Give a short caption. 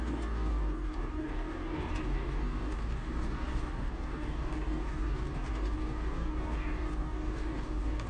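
Off-road vehicle driving slowly over a rough dirt track, heard from inside the cab: a steady engine drone over a heavy low rumble.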